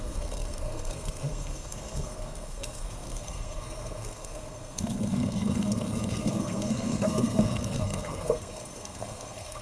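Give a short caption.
Underwater scuba breathing.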